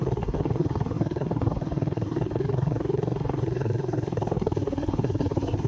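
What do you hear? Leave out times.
Minibike's small engine running loud and close as the bike is ridden, its speed holding fairly steady with small rises and dips.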